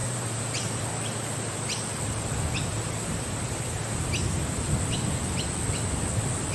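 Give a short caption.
Small birds chirping and chattering in date palms, with bursts of quick high chirps and short warbling calls. Under them runs a steady low rumble and a thin high hiss.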